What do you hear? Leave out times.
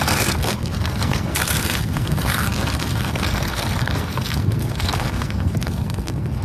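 Graham crackers being crushed and crumbled by hand, pieces dropping onto the pizzas.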